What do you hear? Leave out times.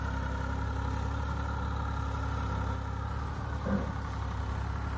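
Massey Ferguson tractors' diesel engines running steadily while a front loader works.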